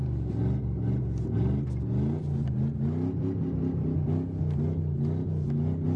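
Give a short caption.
Car engine revving under load in drive.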